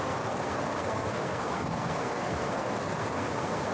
Soundscapes > Nature
soundscape recorded with zoom h6